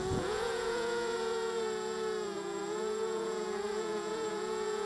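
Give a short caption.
ZMR 250 mini quadcopter's brushless motors and propellers whining.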